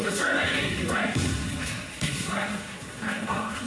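Indistinct voices echoing in a large hall, broken by two heavy thuds, one about one and a half seconds in and another just over two seconds in, of bodies landing on judo mats during throw practice.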